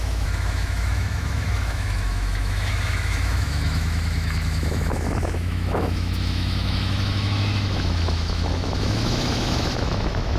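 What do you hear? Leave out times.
Ford F-150's 5.0-litre V8 running as the truck drives along, heard from outside the body.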